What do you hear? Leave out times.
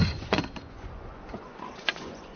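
Several knocks and thumps.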